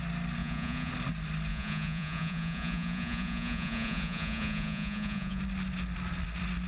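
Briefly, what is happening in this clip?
Caterham R300 Superlight race car's four-cylinder engine heard onboard at racing speed.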